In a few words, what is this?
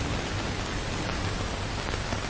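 static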